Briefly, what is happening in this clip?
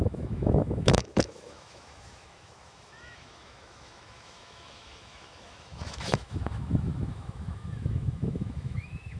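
Handling noise from a phone being moved about.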